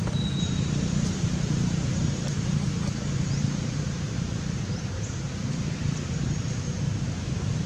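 Steady low outdoor background rumble, with a few faint brief high chirps.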